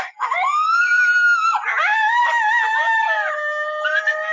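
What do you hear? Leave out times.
Coyotes howling: long wavering, gliding howls with several voices overlapping, broken by short yipping calls.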